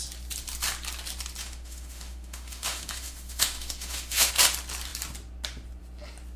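Thin clear plastic card sleeve crinkling and rustling as a trading card is handled and slipped into it, in a run of short irregular rustles and clicks, busiest a few seconds in. A low steady hum runs underneath.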